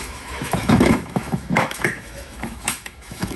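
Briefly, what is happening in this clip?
Aluminium-framed hard carry case being handled and its metal latches snapped open.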